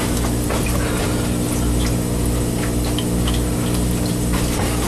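Low steady hum with faint scattered ticks and clicks, and a small knock near the end.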